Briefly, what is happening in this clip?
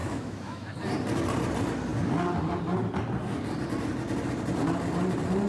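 A high-performance supercar engine revved over and over, its pitch climbing and falling with each blip of the throttle, with crowd voices underneath.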